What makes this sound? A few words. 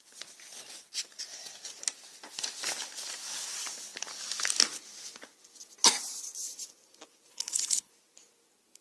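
paper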